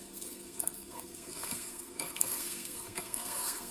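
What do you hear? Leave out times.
Fingers tossing tofu cubes in tempura flour in a bowl: soft, irregular taps and knocks against the bowl, over a faint steady hum.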